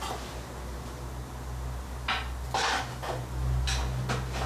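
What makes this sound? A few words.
hand handling parts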